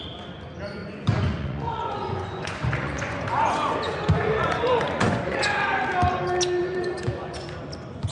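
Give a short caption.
Volleyball rally on a hardwood gym court: sharp smacks of the ball being hit and landing, with players shouting and calling to each other in the echoing hall.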